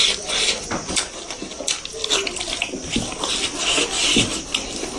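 Close-up eating sounds: wet chewing and lip smacking over a mouthful of rice and smoked pork, with many short sharp clicks.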